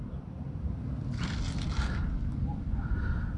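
A steady low background rumble, with a brief rustling scrape about one and a half seconds in.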